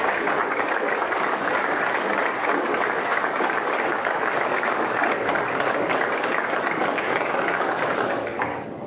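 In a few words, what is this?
applause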